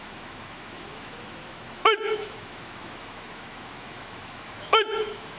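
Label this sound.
shout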